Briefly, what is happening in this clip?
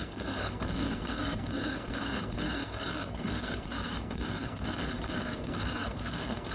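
MIG welder arc crackling and hissing as weld beads are laid on steel, in runs broken by short pauses.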